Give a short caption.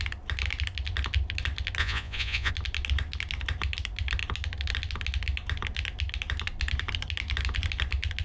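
Steady, fast typing on a Tech Bear TB8 TKL mechanical keyboard: HMX Swift switches under Linworks ABS keycaps, in an aluminium-plate, tadpole-gasket-mounted case with a 1.6 mm non-flex PCB and no case foam. A dense, even stream of key strokes.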